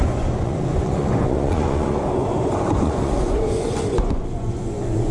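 BMX bikes rolling over plywood skatepark ramps: a steady loud rumble of tyres on wood, with wind noise on a moving camera's microphone.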